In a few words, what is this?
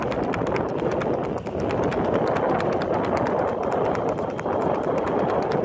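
horse hooves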